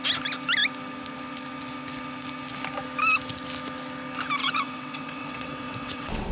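Short, high squeaky calls that bend up and down in pitch, a few in quick succession at first and then two more spaced apart, over a steady hum that cuts off abruptly near the end.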